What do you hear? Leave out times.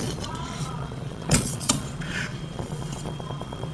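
A metal fork clinking against a stainless steel cooking pot as it turns dumplings and yam in boiling water.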